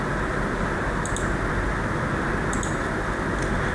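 Computer mouse clicks: two quick pairs, a second and a half apart, over a steady low background hiss.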